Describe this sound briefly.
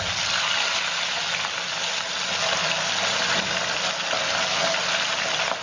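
Whole fish frying in hot oil in a non-stick wok: a steady, loud sizzle.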